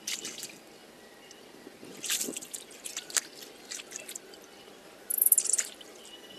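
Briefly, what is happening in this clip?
Small, scattered splashes and drips of muddy pool water as a man waist-deep in it works his hands through the water.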